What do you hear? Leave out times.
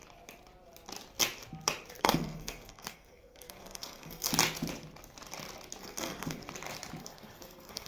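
Clear plastic packaging bag crinkling and crackling in irregular bursts as hands handle it, open it and slide a metal drive caddy out.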